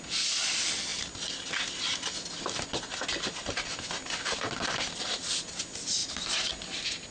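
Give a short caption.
Stiff card of a fold-out scratch lottery ticket being handled and opened: a short sliding hiss.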